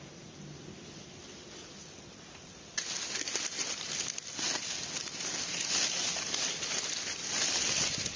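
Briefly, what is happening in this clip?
Dry sugarcane leaves rustling and crackling as a hand works through them around a trap set.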